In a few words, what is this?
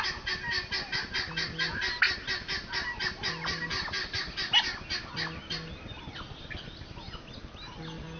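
turkey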